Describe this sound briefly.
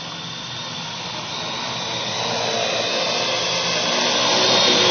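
Parrot AR.Drone quadcopter in flight: its four electric motors and propellers make a steady buzzing hiss with a high, wavering whine.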